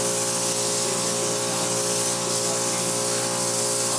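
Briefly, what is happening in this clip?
Pressure washer running steadily, its motor humming under the hiss of the water jet blasting the scales off whole flounder on concrete.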